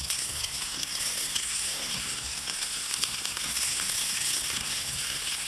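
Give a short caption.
Slices of rind-on pork frying in their fat on a hot flat stone over a campfire: a steady sizzle, with a few sharp pops.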